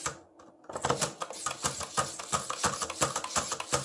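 Hasbro Fantastic Gymnastics toy clicking rapidly as its yellow button is pressed over and over to swing the plastic gymnast around the bar. It is a quick run of sharp plastic clicks, several a second, starting about a second in after a short pause.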